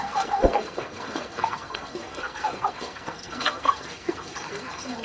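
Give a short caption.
A large flock of Ross 308 broiler chickens clucking, many short calls overlapping throughout.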